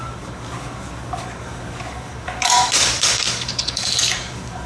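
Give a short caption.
Metal cap-removal tool clicking and clinking against the threaded crankshaft and timing hole caps and the aluminium side cover of a Honda 250 engine as the caps are unscrewed.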